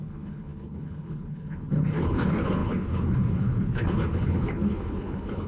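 Otis hydraulic elevator cab in motion: a low steady hum, then a louder rumbling and rattling noise that sets in suddenly about two seconds in. The rider says it does not sound very good.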